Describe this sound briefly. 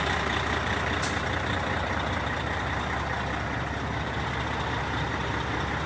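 Caterpillar C-15 ACERT diesel in a 2005 Peterbilt 379 idling steadily on a cold morning while building air pressure.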